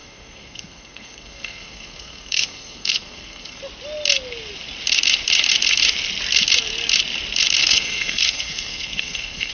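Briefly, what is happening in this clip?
Mountain bikes rattling down a rough dirt trail.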